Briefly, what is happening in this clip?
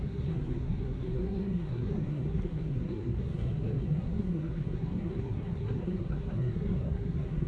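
Steady cabin noise inside an Airbus A320-200 powered by IAE V2500 engines: a low rumble under a constant mid-pitched hum.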